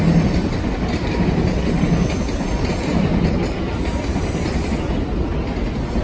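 Shinkansen bullet train approaching from a distance, a steady rumble of the train on the rails.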